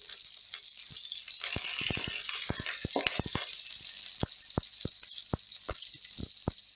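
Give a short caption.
Green chillies and fenugreek seeds sizzling and spluttering in hot oil in an aluminium kadai: a steady hiss with frequent sharp, irregular pops.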